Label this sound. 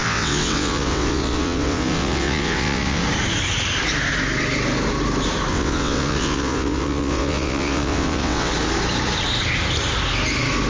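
go-kart engine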